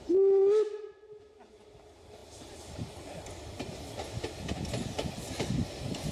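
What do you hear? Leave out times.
Harz narrow-gauge steam locomotive sounding its steam whistle: the tail of a long blast.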